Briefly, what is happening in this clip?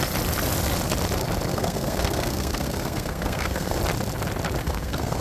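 A moving vehicle's engine and road noise with wind buffeting the microphone, loud and steady throughout.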